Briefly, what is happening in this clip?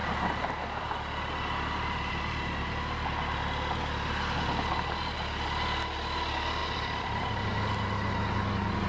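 Kawasaki Concours 14's 1,352 cc inline-four engine idling steadily.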